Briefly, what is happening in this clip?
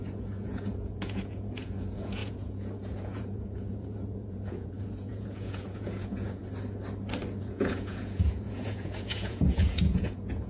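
A shoelace is pulled out through the eyelets of a Nike SF Air Force 1 high-top sneaker, making irregular rustling, scraping and light tapping.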